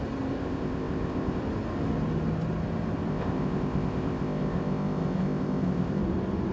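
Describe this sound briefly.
Nissan Juke Nismo's turbocharged 1.6-litre four-cylinder engine pulling hard at full throttle on a 0-60 mph run, heard from inside the cabin. The engine is held high, around 4,000 to 5,500 rpm.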